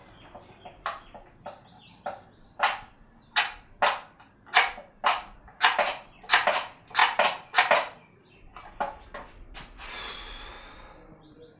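A light switch on a wall switchboard being flicked repeatedly: a string of sharp, irregular clicks, thickest in the middle. Short high bird chirps come at the start and near the end, and a brief hiss with a falling whistle comes about ten seconds in.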